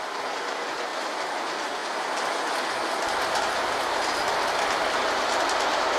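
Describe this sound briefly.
G scale model freight train of USA Trains cars rolling past close by, a steady rumbling clatter of wheels on the track.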